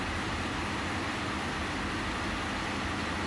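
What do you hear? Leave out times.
A boat's engine running steadily underway: a constant drone with a few steady hum tones and a rushing wash of wind and water over it.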